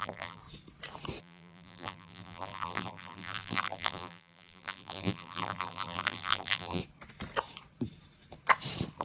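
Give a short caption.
Dog licking and lapping at close range: a rapid run of wet tongue clicks and smacks against a metal plate.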